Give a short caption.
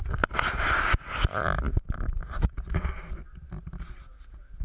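Handling noise from a handheld camera.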